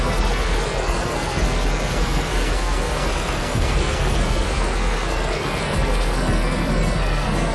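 Storm floodwater rushing down a street in a fast, churning torrent: a steady, even rushing noise.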